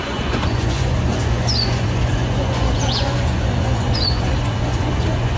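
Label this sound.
bird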